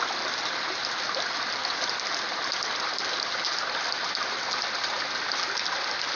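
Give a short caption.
Steady rain: an even hiss with sharp, irregular ticks of single drops striking close by.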